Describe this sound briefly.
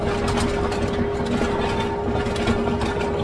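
Kubota MX5400 tractor's diesel engine running steadily as its rear blade pushes and scrapes snow, with a steady whine carried over the engine note.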